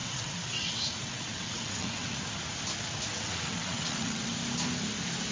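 Motor vehicle engine running steadily, a low hum that grows a little louder in the second half, with two faint clicks.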